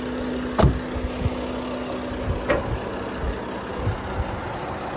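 Jeep Gladiator's 3.0 EcoDiesel V6 idling with a steady hum. A single loud knock about a second in, and a lighter click a couple of seconds later.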